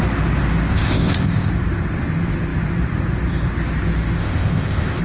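Steady low rumble of a Toronto Rocket subway car running on the rails, heard from inside the car, with a brief sharp clatter about a second in.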